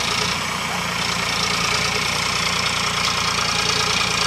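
Sonalika tractor's diesel engine running steadily while the tractor drags a rear blade through loose soil.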